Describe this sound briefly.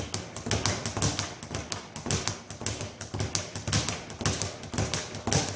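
Speed bag being punched in a fast, steady rhythm, the bag rattling back and forth against its rebound platform.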